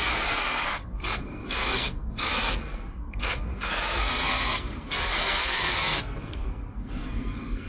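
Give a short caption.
Scissors snipping through carpet trim in a run of short crisp cuts.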